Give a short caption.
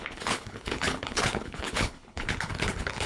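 Brown paper packaging crinkling and rustling in irregular bursts as it is opened by hand.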